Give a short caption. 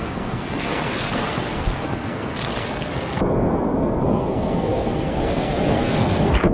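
Rushing whitewater churning and splashing around a kayak, heard close up with spray and wind buffeting the microphone.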